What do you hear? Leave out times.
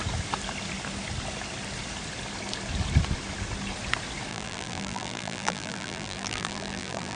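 Water pouring and trickling steadily into a koi pond.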